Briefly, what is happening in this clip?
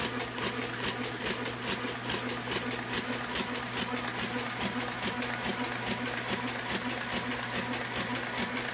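Hamada 600 offset printing press running at speed, its gears, cams and rollers making a steady, rapid mechanical clatter.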